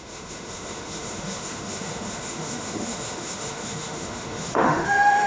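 A rolling pin rubbing steadily back and forth as it gently rolls out a stuffed onion paratha on a rolling board. About five seconds in, a loud, steady horn-like tone starts suddenly.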